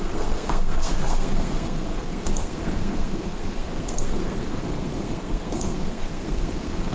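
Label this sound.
computer mouse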